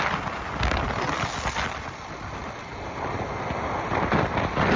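Vehicle travelling on the road, with wind buffeting the microphone in a rough, uneven rush and low rumble.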